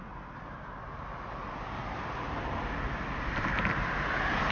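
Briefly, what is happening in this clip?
Road traffic.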